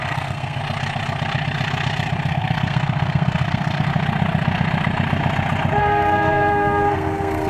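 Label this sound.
train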